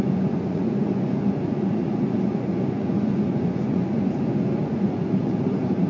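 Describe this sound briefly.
Cabin noise of an airliner in flight, heard from inside the cabin: a steady, even, low rumble that does not change.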